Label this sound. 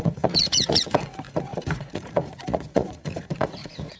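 cow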